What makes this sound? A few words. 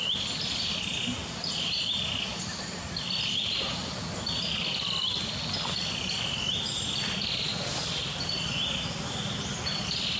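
bird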